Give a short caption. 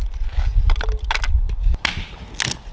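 Hatchet splitting kindling on a wooden chopping block: an irregular series of sharp chops and cracks, with split sticks knocking together as they are handled.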